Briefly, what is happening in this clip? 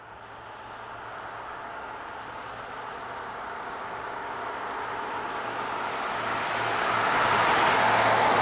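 A car driving past.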